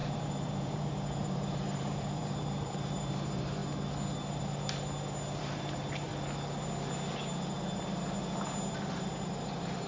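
A steady low hum with a thin, faint high-pitched whine above it, and a few faint clicks.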